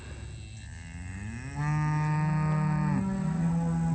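A cow mooing: one long, drawn-out moo that builds about a second in, is loudest in the middle and tails off just before the end. She is a cow whose calf has recently been taken from her.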